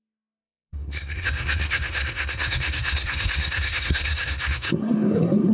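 Hand wire brush scrubbing rusty bolts on a van's rear brake and hub assembly: a fast, rhythmic rasping that starts about half a second in and stops about four and a half seconds in.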